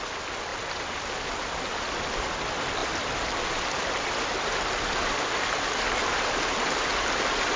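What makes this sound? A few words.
river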